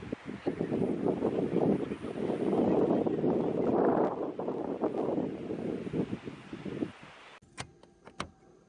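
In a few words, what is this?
rushing noise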